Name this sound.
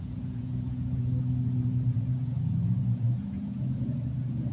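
engine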